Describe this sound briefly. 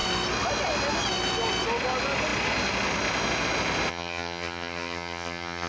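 Truck engine running steadily while under way on a tow.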